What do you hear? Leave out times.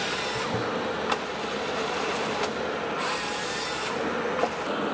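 Vimek 404 T8 compact forestry harvester at work, its 55 kW CAT diesel running steadily under the cracking and sawing of wood at the harvester head. There are short bursts of hiss and a few sharp clicks.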